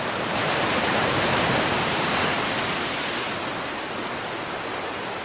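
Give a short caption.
Ocean surf washing in on the shore as a steady rushing hiss.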